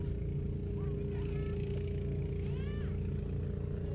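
An engine running steadily with a constant hum and low rumble. High-pitched voices call out over it about a second in and again near three seconds.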